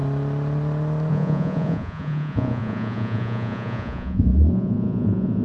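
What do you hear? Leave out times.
BMW 316i Compact's M43 four-cylinder petrol engine running with its rear silencer removed, accelerating hard through the gears. The pitch climbs and falls back at each of several upshifts.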